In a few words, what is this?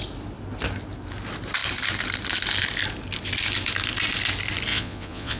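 puri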